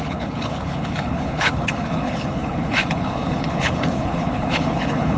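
Steady low rumble of a car idling, heard from inside the cabin, with a few short crackles from a paper food wrapper as a sandwich is handled and bitten into.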